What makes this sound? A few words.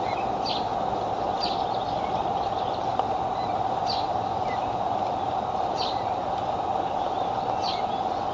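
bird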